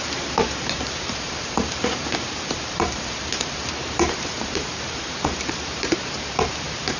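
Plastic cutters snipping along a plastic K'nex rod, cutting away a section: a run of small, sharp snips at an uneven pace, roughly two a second.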